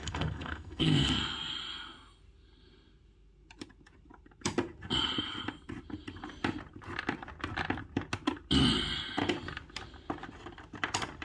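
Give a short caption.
A screwdriver clicking and scraping irregularly against the screws of a dishwasher's terminal strip as the wire connections are tightened.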